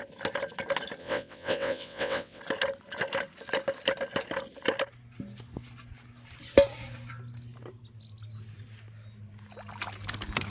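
Rapid, even clicking for about five seconds, then a low steady hum with one sharp knock. Near the end a hooked fish splashes in shallow water at the bank.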